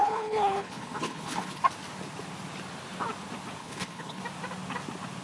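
A hen gives one drawn-out, slightly wavering call at the start, then only faint scattered ticks over a steady low hum.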